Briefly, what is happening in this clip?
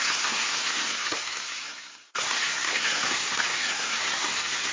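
Fish pieces frying in hot oil in a wok: a steady sizzle with many small crackles and pops.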